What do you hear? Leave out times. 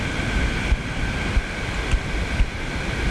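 Wind buffeting the microphone in irregular gusts over small waves breaking on the shore, with a faint steady high tone underneath.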